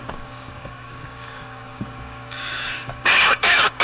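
Playback of a voice recording made on a computer microphone: a steady electrical hum runs under faint sounds, with two loud, short noisy bursts near the end.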